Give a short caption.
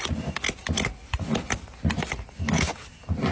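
Farrier's rasp filing across a horse's hoof sole in fast, rough back-and-forth strokes.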